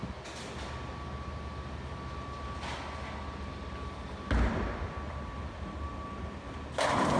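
Bowling alley sounds over a steady low rumble. A sharp thud about four seconds in, then a loud crash of pins near the end.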